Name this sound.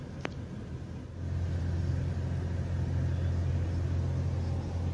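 car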